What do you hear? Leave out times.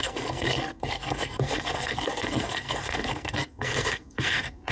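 Metal spatula stirring and scraping a cement-and-water mix around a plastic bowl.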